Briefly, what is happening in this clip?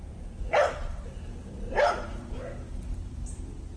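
A 12-week-old Labrador puppy barks and yips over and over, in irregular runs of short barks, a couple of dozen in all. Two dull thumps fall among them.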